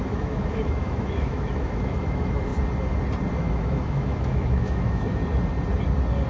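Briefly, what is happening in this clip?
Airliner cabin noise on approach: the engines and airflow make a steady low roar, with a thin steady whine above it.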